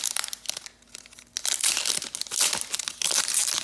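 Foil wrapper of a trading card pack being torn open and crinkled by hand. Soft rustling at first, a short pause about a second in, then louder tearing and crinkling.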